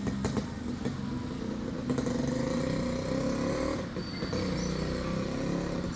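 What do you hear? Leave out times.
Street ambience.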